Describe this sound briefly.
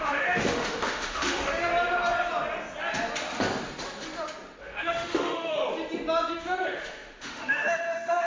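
Actors' voices on stage making long drawn-out, mooing-like calls, with a few sharp knocks in between.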